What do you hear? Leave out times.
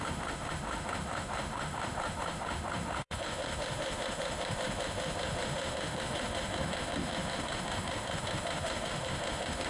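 Small single-cylinder rotary valve model steam engine running on compressed air at very low pressure, puffing out exhaust air in a steady rhythm.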